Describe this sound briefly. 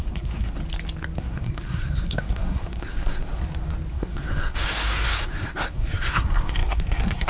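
A person chewing and biting food close to the microphone: many small wet clicks and a few crunches, over a faint steady hum.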